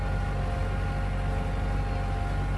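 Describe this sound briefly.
IMT 565 tractor's diesel engine running steadily during ploughing.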